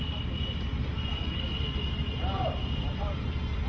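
Steady low rumble of outdoor background noise, with faint voices calling about halfway through.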